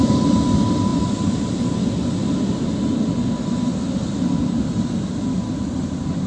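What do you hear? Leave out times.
Electric streetcar passing close by on its rails, wheels and motors running with a steady high whine over a low rumble.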